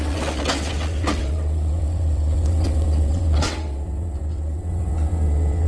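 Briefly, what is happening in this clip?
Yanmar mini excavator's diesel engine running steadily with a low drone and higher tones that come and go as it works, while the bucket digs into soil and roots, with several clusters of metallic clanks and knocks.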